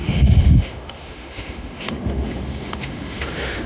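Footsteps on dry leaf litter and twigs, a scattered series of soft steps and snaps. About half a second in, a short, loud low rumble on the phone's microphone.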